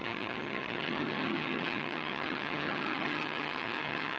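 A freight boxcar rolling along the track, the steady noise of its steel wheels running on the rails.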